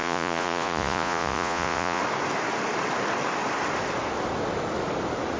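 Small rocky stream flowing steadily: an even, constant rush of water.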